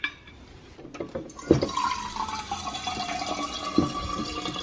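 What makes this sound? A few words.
water filling bottle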